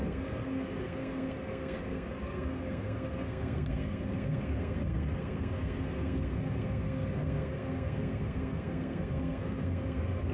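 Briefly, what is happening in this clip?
Tram on the move.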